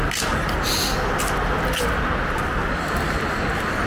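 Steady outdoor street noise with a low rumble of car traffic, and a few short sharp ticks scattered through it.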